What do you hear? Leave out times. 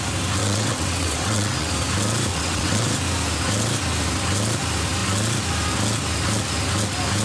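Scania V8 diesel truck engine idling through its open side exhaust pipe: a steady, loud, lumpy low burble with no revving.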